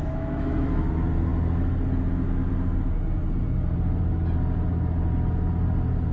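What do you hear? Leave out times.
Massey Ferguson 6180 tractor's diesel engine with a straight-pipe exhaust, pulling along at road speed, heard from inside the cab.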